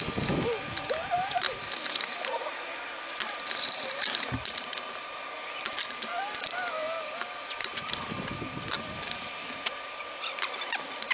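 Irregular sharp clicks and crackles of blue painter's tape being pulled off its roll and torn, with light knocks of forms (a PVC ring and a metal can) being handled and set down on a board.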